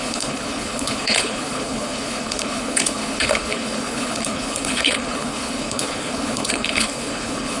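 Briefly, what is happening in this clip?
Scattered clicks of a computer keyboard and mouse at irregular intervals.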